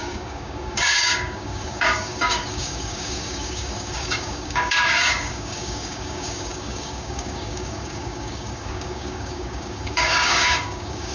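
Metal spatula scraping and turning sliced peppers and onions on a gas griddle over a steady sizzle. There are a few short, loud scrapes, about a second in, around five seconds and near the end, and two brief clicks in between.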